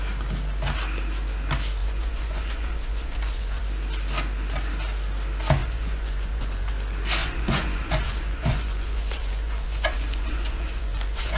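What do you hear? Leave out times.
Hands kneading soft marshmallow fondant with powdered sugar on a wooden board: faint, scattered rubs and soft pats.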